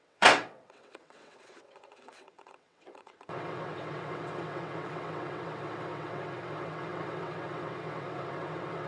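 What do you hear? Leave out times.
A few knocks and clicks as a dial-controlled countertop microwave is loaded and set.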